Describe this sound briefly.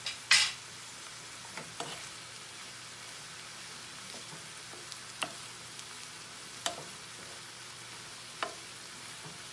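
Mushrooms, broccoli, spinach and bacon sizzling steadily in a frying pan while a wooden spoon stirs them, with scattered taps and scrapes of the spoon on the pan.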